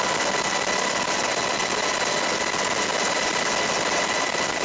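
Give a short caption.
Coast Guard MH-60 Jayhawk helicopter in flight, heard from inside the cabin: a loud, steady rush of engine, rotor and wind noise with a few steady high whining tones on top.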